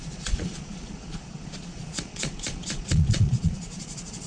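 600-grit sanding sponge rubbed in short, faint scratchy strokes over a small plastic model kit part, smoothing out sanding lines. The strokes come faster from about two seconds in, with a few louder, duller ones a little past three seconds.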